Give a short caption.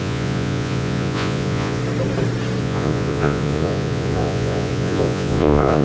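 A steady low electrical hum.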